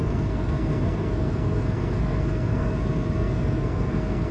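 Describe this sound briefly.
Steady cabin noise of an Airbus A220 in flight, heard from inside next to the wing: its Pratt & Whitney PW1500G geared turbofan engines run at a constant level, giving a low, even rush with one steady hum-like tone above it.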